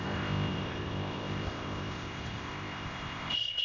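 Steady road traffic noise with a low engine hum, then two short high-pitched vehicle horn toots about three and a half seconds in.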